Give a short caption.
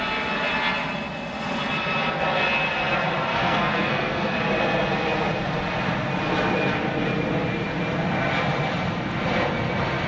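Airbus A319-111's twin CFM56 turbofan engines at takeoff thrust during the takeoff roll: a heavy rumble with a high fan whine that glides in pitch as the jet goes past.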